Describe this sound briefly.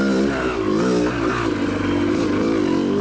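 Yamaha YZ250 two-stroke single-cylinder dirt bike engine being ridden, revving up and dropping back again and again as the throttle opens and closes.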